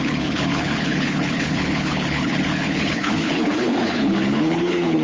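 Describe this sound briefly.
A 1000 hp Nissan Silvia's engine revving.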